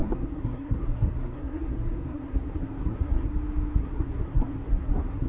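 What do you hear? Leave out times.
Steady background rumble with a constant humming tone, like a fan or air moving on the microphone, dotted with irregular soft knocks.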